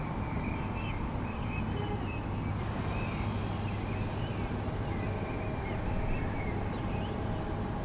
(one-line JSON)
{"title": "R. Actriz Palmira Bastos, Lisboa, Portugal - Spring will arrive, early bird activity", "date": "2021-02-16 05:01:00", "description": "Early morning sounds before sunrise, mainly birds\nSome machine noise also", "latitude": "38.75", "longitude": "-9.11", "altitude": "65", "timezone": "Europe/Lisbon"}